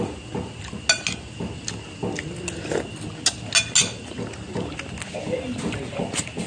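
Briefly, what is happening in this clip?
A cat chewing and crunching shellfish scraps: soft, irregular crackling with several sharp crunches.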